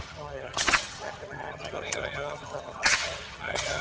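Bullwhips cracking: a sharp crack about a second in and another about three seconds in, with fainter cracks between them, over people talking in the background.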